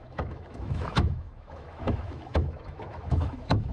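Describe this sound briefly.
Rowboat being rowed with a pair of oars.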